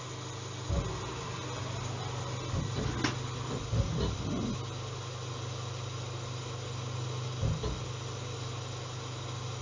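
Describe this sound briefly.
CNC lathe running, its spindle turning with a steady low hum while a turning tool cuts an hourglass shape into a small metal spacer.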